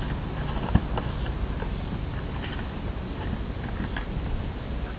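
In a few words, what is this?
plastic pot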